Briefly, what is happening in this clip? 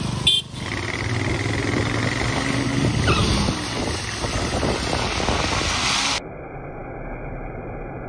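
Sport motorcycle engines revving and accelerating as riders pull wheelies. The sound changes abruptly a few times as separate short clips are joined.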